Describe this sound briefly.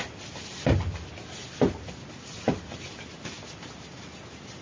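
Dull thuds of soft bread dough being slapped and pressed onto a floured wooden board as dough balls are shaped by hand, coming in irregular clusters with soft rubbing of hands on flour between them.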